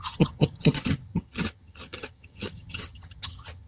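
A person chewing a mouthful of crunchy snack chips close to the microphone: a quick, irregular run of crunches that thins out in the second half.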